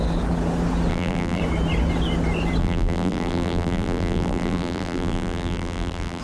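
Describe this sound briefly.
Small boat's motor running with a steady low hum.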